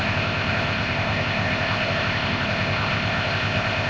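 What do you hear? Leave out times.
Steady machine hum: a low drone with fainter, higher steady tones above it, unchanging throughout.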